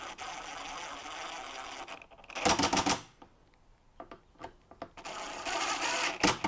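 A powered driver with an extra-long T25 Torx bit running in two spells, driving screws into the plastic housing of a Redmax EBZ8500 backpack blower. Each run ends in a short, louder burst as the screw comes home.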